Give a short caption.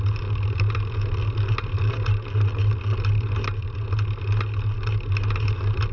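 Fat-tyre mountain bike rolling over a dirt trail: a steady low rumble of tyre and riding noise with frequent small clicks and rattles over bumps.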